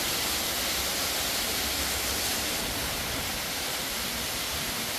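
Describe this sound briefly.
Small waterfall pouring into a rock pool.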